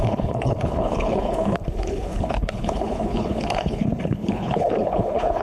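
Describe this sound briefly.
Underwater water noise picked up by a submerged camera: a steady, bubbly gurgling.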